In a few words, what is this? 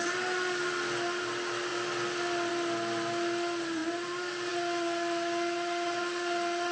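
electric motor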